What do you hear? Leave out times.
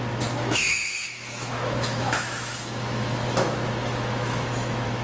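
Tube-film packing machine with a linear weigher running: a steady machine hum with sharp clicks and short hisses.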